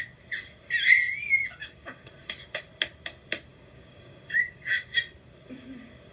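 A baby's high-pitched squeals, three short gliding cries, with a quick run of sharp clicks or taps in the middle.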